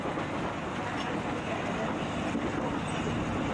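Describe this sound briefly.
Railway passenger coach running along the track: a steady rumble with wheels clattering over rail joints.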